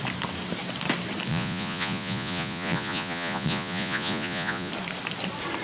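A husky chewing and licking at a peanut-butter-filled bone held between its paws: faint, irregular wet clicks and smacks, several a second.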